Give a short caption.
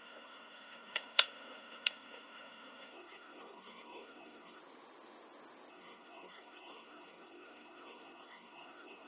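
Jungle insects trilling steadily at a very high pitch.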